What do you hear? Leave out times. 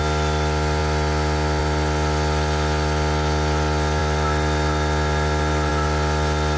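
Electric drill with a mixing paddle running at a steady speed, a constant hum, as it mixes foam into cement slurry for aircrete in a metal bucket.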